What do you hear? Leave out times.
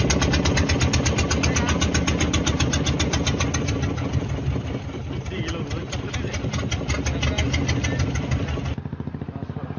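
An engine running steadily for the whole stretch.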